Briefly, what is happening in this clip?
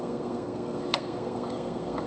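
Metal parts clinking and knocking at irregular intervals as rocker levers and the rocker shaft are handled and seated on a Cummins ISX diesel cylinder head.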